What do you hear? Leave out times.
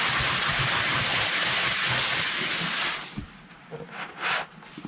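Aerosol spray can hissing in two long, even bursts.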